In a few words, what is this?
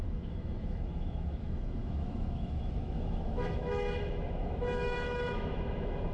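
car horn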